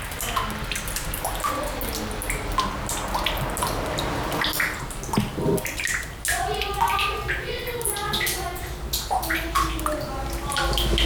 Hoetmar, Germany - Sounds of a new home...
... sounds of a home, "near to the soil"... that remains a project and a building site...